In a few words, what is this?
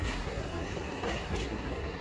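tram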